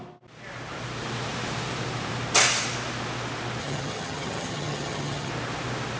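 Gas-powered yard saw's 20 hp Honda engine running steadily, heard as an even rush with a low hum, after a brief dropout at the start. A sharp hissing burst about two and a half seconds in.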